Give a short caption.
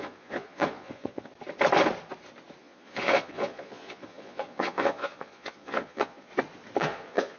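Hard plastic steering column covers and dash trim being handled and fitted back into place: irregular clicks and knocks with some rubbing and scraping of plastic on plastic.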